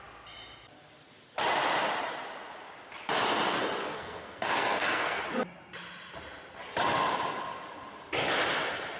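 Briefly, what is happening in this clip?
Badminton rackets striking the shuttlecock in a doubles rally.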